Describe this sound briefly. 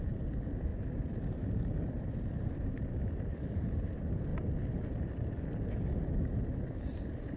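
Wind buffeting the microphone of a camera on a moving bicycle: a steady low rumble, with a few faint ticks and rattles from the bike.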